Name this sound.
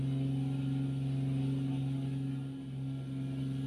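cotton candy machine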